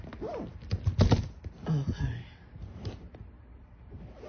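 Hard cast epoxy resin parts clicking and knocking against each other as they are handled and fitted together, with a few sharp knocks about a second in and again about three seconds in.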